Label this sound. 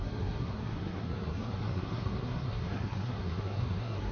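glider airflow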